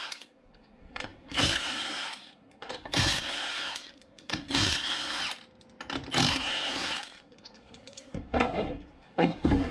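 Cordless impact wrench hammering the lug nuts off a compact tractor's rear wheel in four bursts of about a second each, its motor whining high over the rattle of the hammer. Near the end come a couple of sharp knocks as the wheel is worked off the hub.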